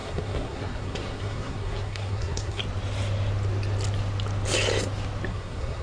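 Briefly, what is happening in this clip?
Close-miked chewing of spicy instant noodles with bok choy and corn.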